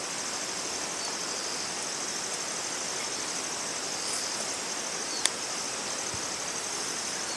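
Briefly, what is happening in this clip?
Insects chirring steadily in a continuous high-pitched drone.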